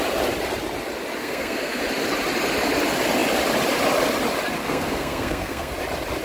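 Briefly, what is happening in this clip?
Small North Sea waves breaking and washing up the sandy shore.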